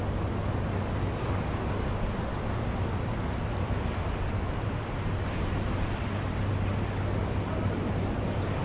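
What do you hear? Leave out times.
Distant ocean surf on a beach: a continuous rush of waves.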